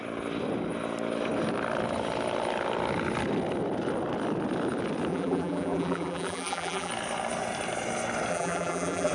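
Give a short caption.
Bell 412 twin-engine helicopter flying past, its rotor and turbine running loud.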